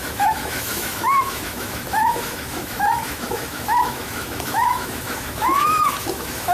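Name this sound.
puppy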